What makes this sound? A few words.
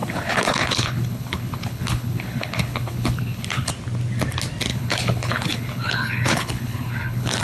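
plastic bag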